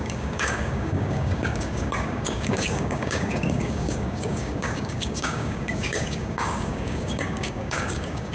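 Pickleball paddles striking the hollow plastic ball in a rally, sharp pops about one or two a second, with a quick run of louder hits near the end.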